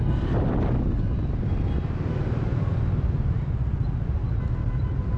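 Outdoor street noise: a steady low rumble under an even hiss, with no clear voices.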